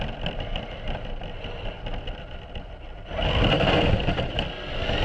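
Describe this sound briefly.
Radio-controlled car driving over rough asphalt: a steady high motor whine with rumbling tyre and road noise.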